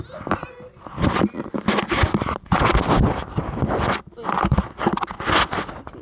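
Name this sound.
cough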